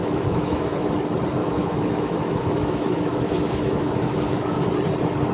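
Running oven giving a steady hum with a constant low tone.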